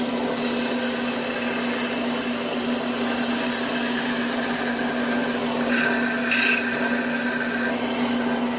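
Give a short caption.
Bandsaw running and cutting wood: a steady motor hum under the continuous rasp of the blade in the cut.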